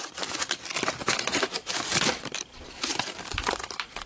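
Clear plastic bag wrapped around a 3x3 puzzle cube crinkling as it is handled and opened by hand, a run of irregular crackles.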